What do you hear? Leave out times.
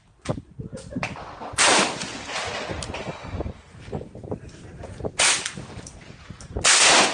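Gunshots from an HK MP5 .22LR rimfire rifle, fired one at a time at uneven intervals. Several of the shots are louder, with a longer echoing tail.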